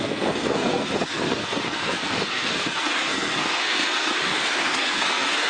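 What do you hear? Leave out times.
Miniature live-steam locomotive, a model of BR Britannia 70022 Tornado, hauling the riding car along the track, heard from just behind it: a steady rushing run noise with a thin high hiss over it, without a break.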